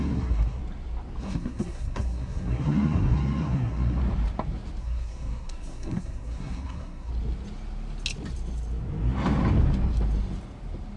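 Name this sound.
pickup engine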